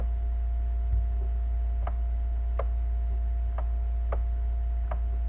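Steady low electrical mains hum, with about seven sharp, irregularly spaced clicks of a stylus tapping on a writing tablet as an equation is handwritten.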